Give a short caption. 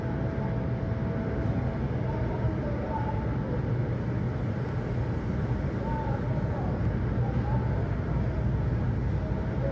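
A steady low mechanical hum with a rushing noise.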